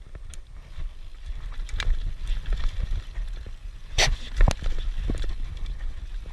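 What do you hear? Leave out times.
Mountain bike riding fast down a loam dirt trail: a steady rumble of wind and tyre noise on the body-mounted microphone, with the bike rattling and sharp knocks as it hits bumps and roots.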